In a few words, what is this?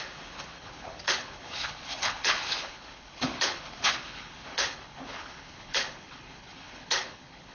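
ticking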